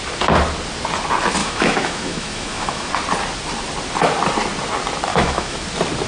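Small boxed bearings lifted out of a cardboard parcel and set down on a cardboard-covered bench: one sharp knock about half a second in, then a few softer knocks and rustles of packaging.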